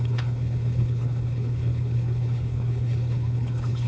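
A steady low hum. Near the end, water begins trickling into a stainless steel saucepan as it is poured from a plastic beaker.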